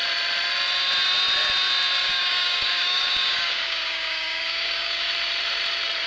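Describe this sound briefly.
MJX F45 single-rotor RC helicopter's motor and rotor running with a steady high whine, heard up close from the helicopter itself.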